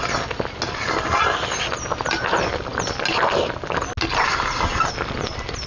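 A spatula stirring a thick, sticky mass of jujubes cooked down in jaggery in a large metal pot: wet churning and squelching, with irregular knocks and scrapes of the spatula against the pot about once a second.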